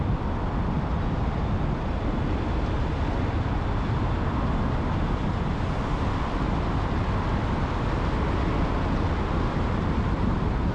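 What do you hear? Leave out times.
A car driving steadily along a road: continuous low rumble of engine and tyres on the road surface.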